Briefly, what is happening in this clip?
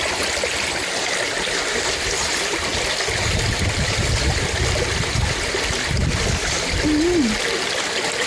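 Small stream running steadily, a constant babble of flowing water.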